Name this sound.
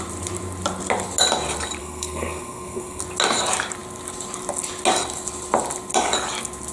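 spoon stirring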